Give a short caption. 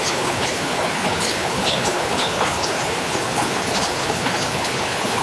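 Steady rain falling on wet ground and puddles: an even hiss with many small ticks of individual drops.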